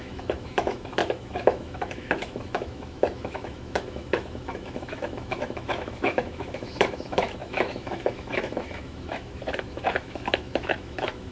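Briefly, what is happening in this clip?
Pancake batter being stirred in a plastic container.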